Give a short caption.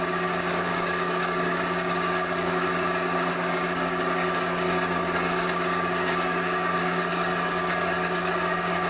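A pug mill's electric motor and gearbox running steadily as it extrudes clay logs, a constant mechanical drone made of several steady hum tones.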